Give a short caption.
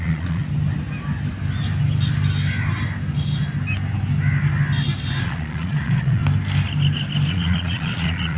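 Birds calling in short, scattered notes.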